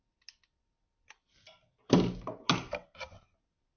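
A few faint clicks, then three knocks about two seconds in, the first the loudest: a hot glue gun being set down and a small wooden craft pallet being handled on a tray.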